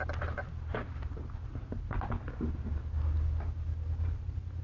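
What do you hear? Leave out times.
Scattered light clicks, taps and rattles of a cat wand toy being waved and batted at, over a steady low rumble of a handheld phone being moved.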